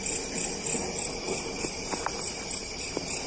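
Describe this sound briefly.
Night chorus of crickets and other insects in the grass: a steady, high-pitched trilling that pulses in an even rhythm.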